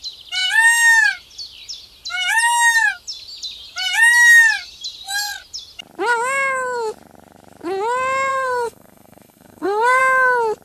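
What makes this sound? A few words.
cat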